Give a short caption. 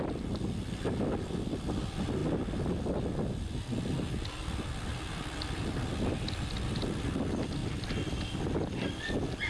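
Strong wind buffeting the microphone of a moving bicycle rider.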